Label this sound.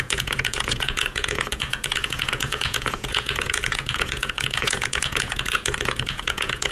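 mechanical keyboard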